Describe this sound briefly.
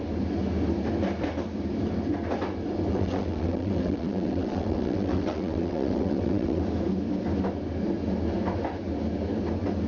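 A train running on the rails: a steady heavy rumble with wheels clacking over the rail joints.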